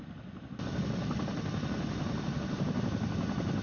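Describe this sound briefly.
CH-47 Chinook tandem-rotor helicopter hovering low over water, a dense steady rotor and engine noise.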